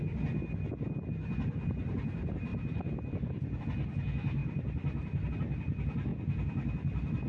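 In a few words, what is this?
ship engine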